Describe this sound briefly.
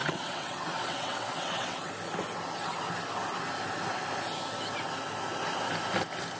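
Shark DuoClean vacuum running with its crevice tool, sucking up a pile of sequins, confetti and small craft bits from carpet, with small pieces clicking as they go up the tube.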